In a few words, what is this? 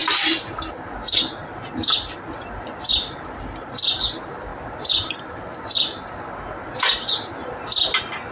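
bird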